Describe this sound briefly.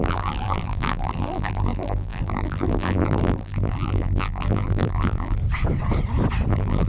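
A pug breathing hard and making small dog noises as she runs, heard right up close from a GoPro on her back harness. Under it is a steady rumble of wind on the microphone and frequent short knocks as the camera jolts with her strides.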